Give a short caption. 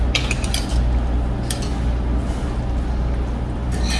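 Metal chopsticks clicking and scraping against the bowl as jajangmyeon noodles are stirred into the black bean sauce: light, irregular clicks over a steady low hum.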